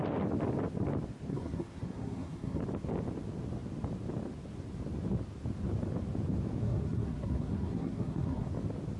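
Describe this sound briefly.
Modified off-road 4x4's engine revving in uneven bursts under load as it climbs a steep dirt bank, with sharp knocks along the way.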